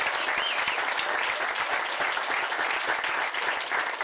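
Crowd applauding with steady clapping, with a short wavering whistle at the start.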